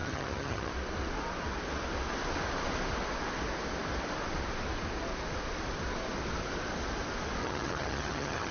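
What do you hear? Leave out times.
Small sea waves breaking and washing up a sandy shore, a steady surf that swells louder a few times as bigger waves break.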